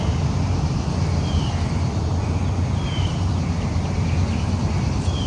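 A bird calling four times in short, high notes that dip slightly in pitch, over a steady low rumble.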